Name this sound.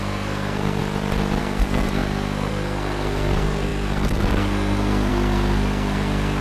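quadcopter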